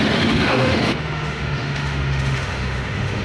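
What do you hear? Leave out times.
City street ambience: people's voices mixed with passing traffic and a steady low engine hum.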